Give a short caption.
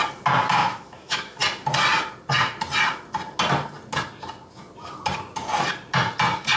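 A spatula chopping and scraping scrambled egg in a non-stick frying pan, breaking it into small pieces.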